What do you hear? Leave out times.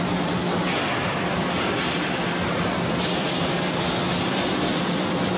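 A 315-ton hydraulic press running: a steady loud hiss over a low hum, with the hiss brightening a few times.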